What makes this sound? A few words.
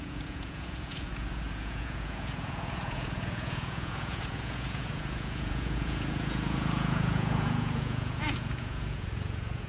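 outdoor ambience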